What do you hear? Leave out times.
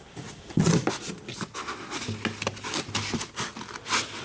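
Unboxing handling noise: plastic hardware bags crinkling, a cardboard accessory box being set back in the carton, and sheets of polyethylene foam packing rustling as they are lifted out. Irregular rustles come with a few sharp knocks.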